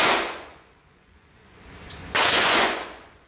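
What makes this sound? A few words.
pistol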